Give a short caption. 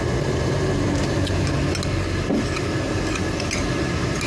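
A metal spoon clinking lightly and briefly against a ceramic soup bowl and plate, about half a dozen times, over a steady low background rumble.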